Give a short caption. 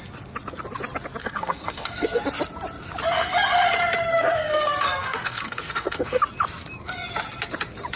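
Chickens clucking as they peck boiled crawfish out of a stainless steel pan, with many sharp taps and clicks from beaks on the shells and the metal.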